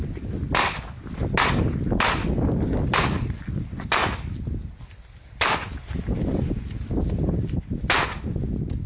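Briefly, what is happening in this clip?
Revolver shots fired in a practical shooting stage.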